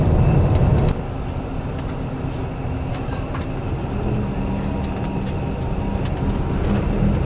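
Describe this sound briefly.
Highway coach engine and road noise heard inside the passenger cabin. It grows louder as the bus pulls away from the toll gate and accelerates.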